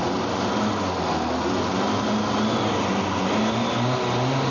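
A classic Lada's four-cylinder engine idling steadily, running on a makeshift single-injector throttle-body fuel injection in place of its carburetor.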